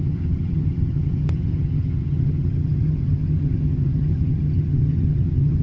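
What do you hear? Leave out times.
Airliner cabin noise during the landing approach, heard from a window seat: a deep, steady rumble.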